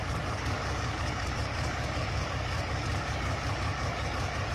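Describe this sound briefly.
V12 tank engine cold-starting.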